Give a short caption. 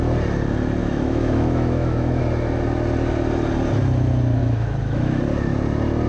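ATV engine running steadily as the quad rides along a dirt trail.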